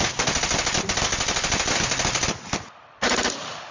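Automatic gunfire: one long rapid burst of about two and a half seconds, a couple of single shots, then a second short burst near the end.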